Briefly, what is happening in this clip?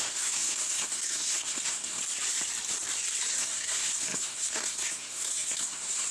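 Cross-country skis sliding and crunching over packed snow, with irregular short clicks and crunches from ski poles planting, heard from one of the moving skiers.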